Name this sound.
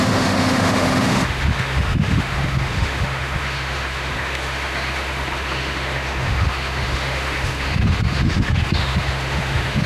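wind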